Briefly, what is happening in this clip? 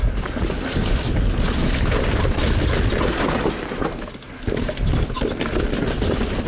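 Mountain bike riding down a dirt and root trail: wind rumbling on the microphone over the tyres on dirt, with frequent sharp rattles and knocks from the bike as it goes over bumps.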